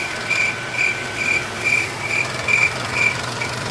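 A small paddy thresher running with a steady hum, its drum threshing straw fed in by hand. Over the hum, a short high chirp repeats a little over twice a second.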